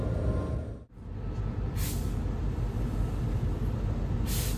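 Steady low rumble of a train running along the track, heard from the front of the train, with two short hisses about two and a half seconds apart. The sound briefly drops out about a second in.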